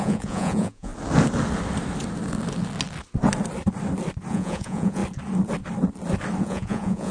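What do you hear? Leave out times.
Long fingernails scratching fast over a microphone's sponge cover, right at the capsule.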